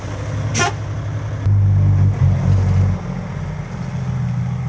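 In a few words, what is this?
truck engine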